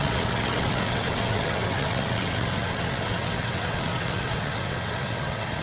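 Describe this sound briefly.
Garden tractor engine running at a steady speed as the tractor drives on chained tires with a front-mounted snowblower.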